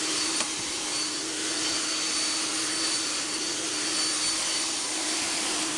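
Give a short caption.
Cold fog generator running steadily with a loud rushing hiss and a steady hum as it sprays insecticide mist.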